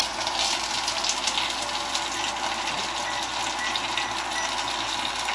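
Gyoza sizzling and crackling steadily in a hot frying pan under a glass lid, which is lifted partway through. They are frying hard enough that the bottoms are scorching.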